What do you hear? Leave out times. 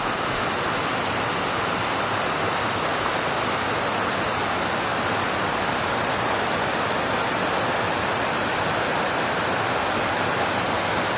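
Steady rushing of a small creek's water flowing over rocks.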